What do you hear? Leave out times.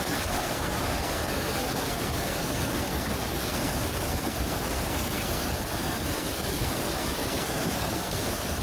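Derecho winds and driving rain: a continuous, heavy rushing noise of wind tearing through trees, with rain lashing down.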